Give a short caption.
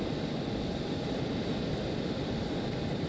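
Boeing 737 jet airliner's engines at takeoff power through the takeoff roll and climb-out.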